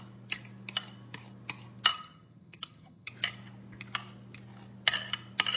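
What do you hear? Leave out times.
A utensil clinking and scraping against a bowl as thick batter is worked out of it.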